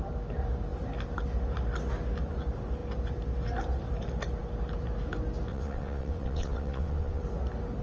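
A person chewing a mouthful of bread with their mouth closed, giving small scattered crunchy clicks. Underneath is a steady low hum.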